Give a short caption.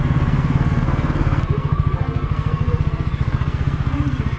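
Motor vehicle engine running steadily while travelling along a small road, with a fast, even firing pulse.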